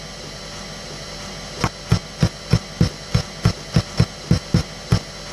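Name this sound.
footsteps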